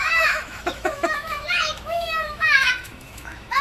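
A child's high-pitched voice calling out in four short phrases.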